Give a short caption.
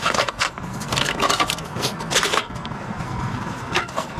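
Clinking, rattling and knocking of gear being handled: a busy run of short clicks and knocks over a low steady hum.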